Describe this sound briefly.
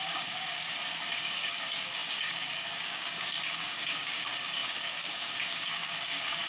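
Chopped vegetables sizzling steadily as they fry in oil in a non-stick kadai, with a few light clicks.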